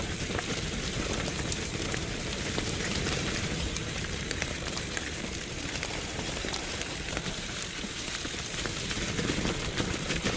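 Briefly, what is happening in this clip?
Mountain bike descending a forest trail: a steady rush of tyre and riding noise over grass and leaf litter, with irregular knocks and rattles from the bike over bumps.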